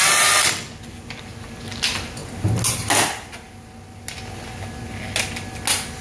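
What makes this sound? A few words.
cordless drill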